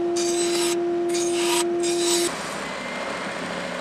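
Bandsaw cutting white-mahogany slats: a steady motor hum with the blade's rasp through the wood, in passes with short pauses between them. About two and a half seconds in, this gives way to the steadier running noise of an oscillating belt sander.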